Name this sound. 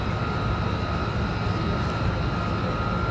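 machinery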